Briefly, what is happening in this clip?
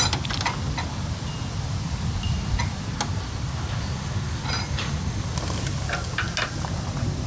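Scattered sharp metallic clicks and taps of brass air-hose quick-connect fittings being handled and snapped together, over a steady low rumble.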